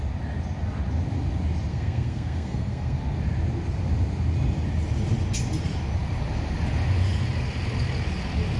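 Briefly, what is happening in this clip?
Class 166 Networker Turbo diesel multiple unit running slowly along the platform, its underfloor diesel engines giving a steady low rumble.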